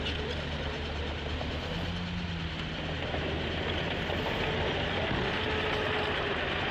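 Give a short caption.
Heavy earthmoving machinery at work: a diesel engine running steadily under metallic clanking and rattling.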